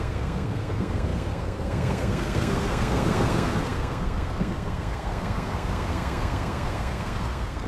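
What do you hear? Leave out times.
Sea surf washing onto the beach.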